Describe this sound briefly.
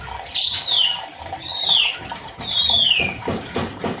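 Female white-rumped shama (murai batu) calling for a male: a continuous run of short, slurred whistled notes, many of them falling in pitch, given one after another with brief gaps.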